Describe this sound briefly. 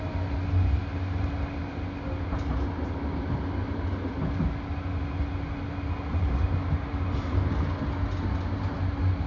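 Tram running along its track, heard from on board.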